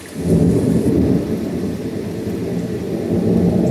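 Thunder rumbling, breaking in suddenly about half a second in and rolling on loud and low, over steady rain.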